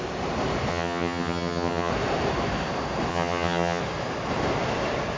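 Electric commuter train running along the tracks, a steady, even running noise.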